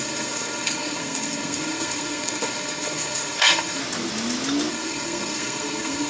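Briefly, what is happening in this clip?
Aerosol spray paint can sprayed in short bursts close to a bike frame's tubes, with clicks and rattles from handling the can between bursts.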